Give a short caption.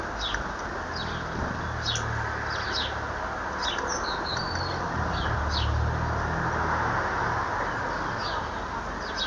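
Small garden birds chirping.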